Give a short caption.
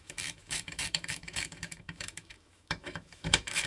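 Ratchet wrench clicking as it is worked back and forth: two long runs of rapid clicks.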